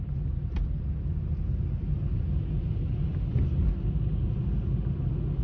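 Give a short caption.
A car driving on a city road, heard from inside the cabin.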